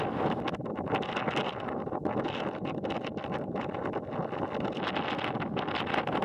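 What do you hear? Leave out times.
Ocean surf washing over a rocky shore, with wind rushing on the microphone.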